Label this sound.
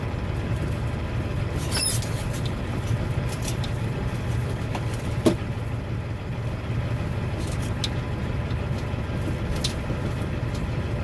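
truck engine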